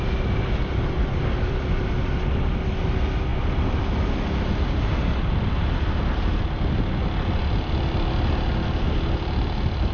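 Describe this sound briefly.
Honda Super Cub C125's single-cylinder four-stroke engine and exhaust running steadily while riding along a street, mixed with wind noise over the camera's microphone.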